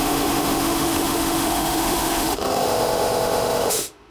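Small single-phase 220V piston air compressor running under load, pumping its tank up but stalling around 6 bar without reaching the 8 bar at which the pressure switch should cut out. Its tone changes about two and a half seconds in, and it stops abruptly near the end, switched off by hand at the pressure switch.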